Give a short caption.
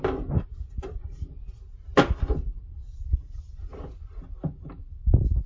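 Handling noise from a bar clamp being released and wooden boards being moved: irregular knocks, clicks and low thumps.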